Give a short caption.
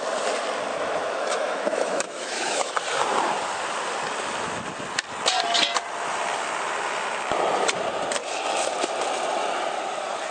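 Skateboard wheels rolling over rough concrete, with sharp clacks of the board as tricks are popped and landed.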